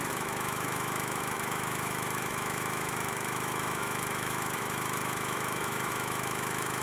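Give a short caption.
A small engine running steadily, an even mechanical drone with no break.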